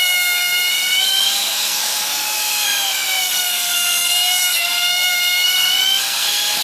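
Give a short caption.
A hammer taps the wooden frame a dozen or so times.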